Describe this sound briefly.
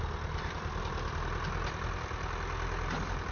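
A motor vehicle's engine running.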